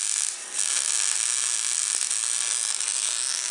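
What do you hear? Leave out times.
Lincoln Electric MIG welder arc hissing steadily as tack welds go onto a steel scooter frame.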